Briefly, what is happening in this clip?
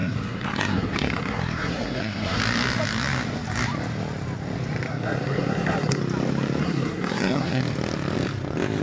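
Underbone motocross motorcycle engines revving and running, their pitch rising and falling as the bikes accelerate around the track, over spectators talking.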